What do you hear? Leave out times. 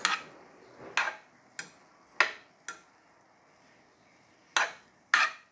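A spoon clinking and scraping against a frying pan while stir-fried broccoli is stirred. The knocks come irregularly.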